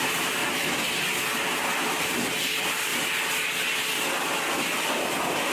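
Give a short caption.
Pressure washer jet spraying water onto a motorcycle: a loud, steady hiss of the spray.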